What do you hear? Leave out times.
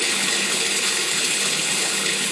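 Automatic vinyl roll lathe slitter running: a steady motor hum under a high hiss as the circular blade cuts into the spinning vinyl roll.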